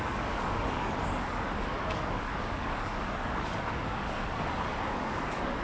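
Steady outdoor city background noise, mostly a low rumble like distant traffic.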